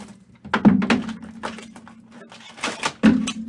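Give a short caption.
Foil wrapper and packaging of a trading-card box being handled and torn open: a string of short, irregular crinkles and rips, over a faint steady hum.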